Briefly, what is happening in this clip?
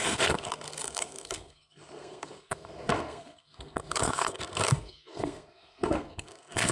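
Wooden board cracking and splintering as the point of a 6 mm thick Sleipner-steel Dobleoknives Ronin knife is driven and levered into it, with sharp cracks and rasping scrapes of blade on wood at irregular intervals.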